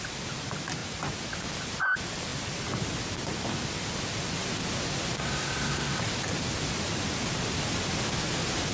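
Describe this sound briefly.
Steady hiss of noise.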